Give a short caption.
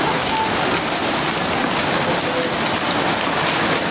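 Thunderstorm downpour of rain mixed with small hail, falling steadily onto a concrete patio and roofs: a dense, even hiss of drops peppered with fine ticks of impacts.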